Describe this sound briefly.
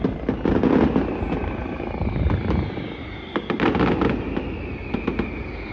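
Mascletà firecrackers going off in a dense, irregular barrage of bangs.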